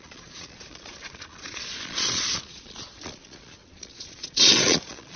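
Nylon stuff sack and rolled sleeping mat rustling and scraping as the mat is pulled out of the sack and handled, with two louder swishes about one and a half seconds in and just before four and a half seconds in.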